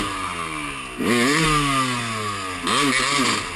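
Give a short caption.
Dirt bike engine revving up and falling back over and over as the rider works the throttle and gears on rough single-track. Several loud knocks and rattles break in as the bike bangs over bumps.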